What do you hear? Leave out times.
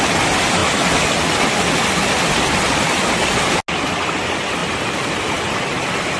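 Clear mountain stream rushing and splashing over rocks: a steady, full water noise.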